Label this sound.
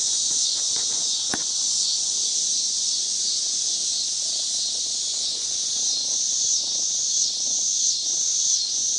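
insects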